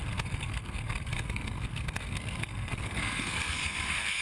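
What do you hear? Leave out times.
Loud, steady rush of freefall wind buffeting a skydiver's helmet-mounted camera.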